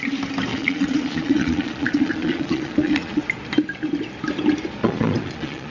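Two bottles of Chardonnay upended together into a glass drink dispenser, the wine glugging out of the bottle necks and splashing into the liquid and chopped fruit below.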